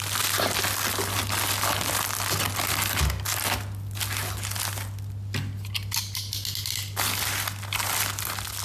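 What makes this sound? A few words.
plastic packaging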